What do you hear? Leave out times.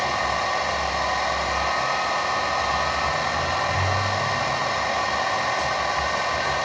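Portable laser engraver running while it engraves: a steady whir with several fixed whining tones from its fan and motors.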